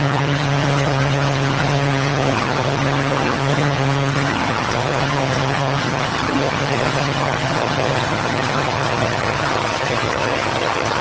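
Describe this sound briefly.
Shallow river water running over stones in a steady rush, with a low droning hum underneath.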